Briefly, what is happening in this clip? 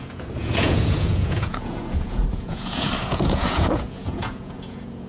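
Metal filing-cabinet drawer sliding and knocking.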